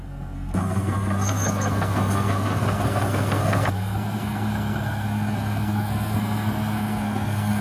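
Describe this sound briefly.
CAT D6R XL bulldozer's diesel engine running steadily.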